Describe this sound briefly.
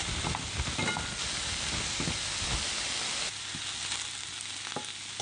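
Bacon, cabbage and broccoli sizzling as they stir-fry in a pan, stirred with a wooden spatula, with small clicks of the spatula against the pan.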